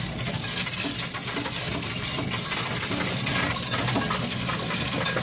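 A dense, unbroken clatter of pennies as handfuls are swept across the metal tray and into a coin-counting kiosk.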